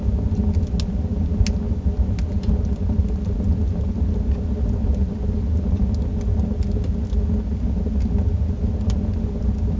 Sound effects > Natural elements and explosions
The fire in the oven. Recorded on the zoom H1n recorder